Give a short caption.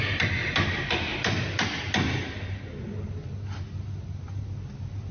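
Sharp metal knocks, like hammer blows.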